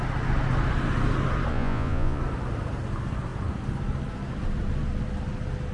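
Street traffic: a low, steady engine rumble, with a vehicle passing between about a half and two and a half seconds in.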